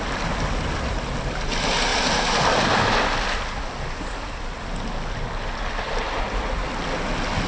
Kantrida, Rijeka, Sea and snow
sea splashing across the shore covered by snow.